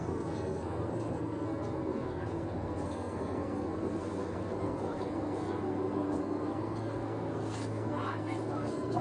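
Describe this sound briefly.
Interior of a 2014 NovaBus LFS hybrid city bus (Cummins ISL9 diesel with Allison EP40 hybrid drive) under way.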